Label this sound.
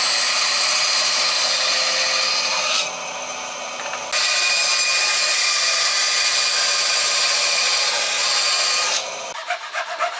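saw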